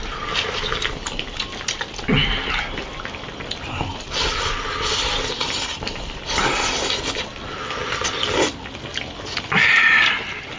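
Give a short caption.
Two people slurping fish soup and rice from bowls held to their mouths: a string of wet slurps and sucking gulps.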